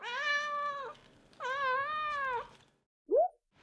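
A cat meowing twice, each meow long and held at a fairly steady pitch, then a short upward-sliding squeak near the end.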